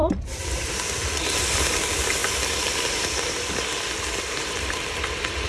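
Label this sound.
frying food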